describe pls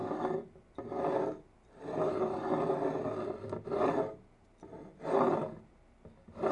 Sound effects > Objects / House appliances
Glass cup on wood
I slide a glass cup around and set it down in a few different ways